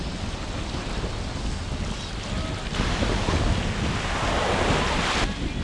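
Surf washing on the shore with wind buffeting the microphone, a steady rushing rumble. About halfway in, a louder hiss of surf rises, then cuts off suddenly near the end.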